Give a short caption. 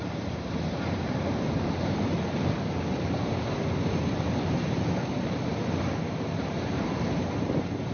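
Steady rushing of bulk coal pouring from a floating crane's loading chute into a ship's cargo hold.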